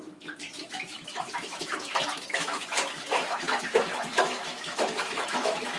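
Water pouring from a one-gallon plastic jug into the empty stainless-steel tank of a Vevor 10 L ultrasonic cleaner, splashing steadily with an irregular gurgling pulse, starting just after a small click.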